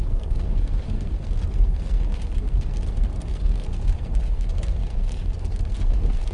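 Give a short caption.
Steady low rumble of engine and tyre noise inside a car's cabin, cruising at highway speed, about 80 km/h, on a wet road.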